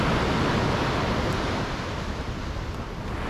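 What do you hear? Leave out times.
Ocean surf breaking and washing up a sandy beach, rising and falling in slow surges, with wind buffeting the microphone.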